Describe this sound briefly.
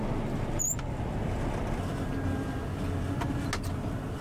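John Deere 9500 combine running, heard from inside the cab, with a few sharp clicks as switches on the control console are flipped.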